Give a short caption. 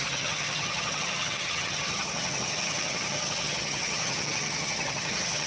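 Engine of a homemade circular sawmill running steadily.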